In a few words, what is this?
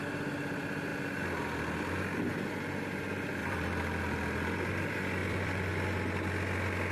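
tractor engine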